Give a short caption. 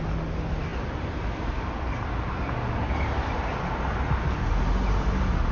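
City traffic ambience.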